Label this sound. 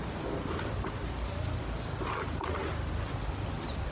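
bird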